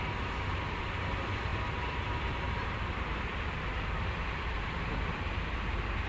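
Heavy equipment's diesel engine running steadily with a low rumble, with a faint whine in the first few seconds.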